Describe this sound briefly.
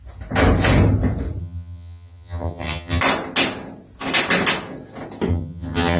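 Sheet-metal back cover of a Maytag electric clothes dryer being handled and lined up against the cabinet: a series of irregular metal rattles and bumps.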